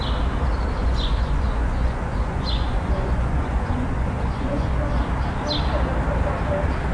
Bratislava-Old Town, Slowakei - prazska 02